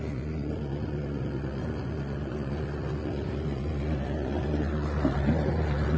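A steady, low engine rumble cuts in suddenly just after the start and runs on, growing slightly louder, with a few light knocks near the end.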